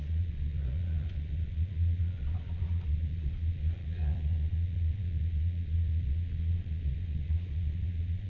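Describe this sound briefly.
Steady low hum with an even hiss: background room noise, with no distinct sound from the handling.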